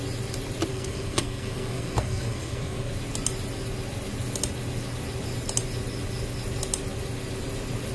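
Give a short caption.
Irregular clicks of a computer mouse and keyboard being worked, some as quick double clicks, over a steady low hum.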